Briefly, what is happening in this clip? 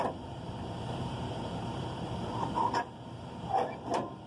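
Steady hum of rooftop air-conditioning machinery, broken by a few short metal knocks and squeaks from hand work on an opened package unit.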